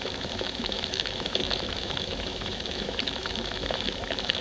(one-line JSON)
{"title": "Lithuania, Utena, on the ice", "date": "2012-01-17 15:15:00", "description": "contact microphone placed upon a edge of first ice in the river", "latitude": "55.50", "longitude": "25.54", "altitude": "142", "timezone": "Europe/Vilnius"}